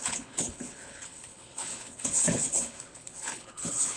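Gloved hands kneading soft butter into a firm potato dough in a steel bowl: irregular squishes and plastic rustles, loudest about two and a half seconds in.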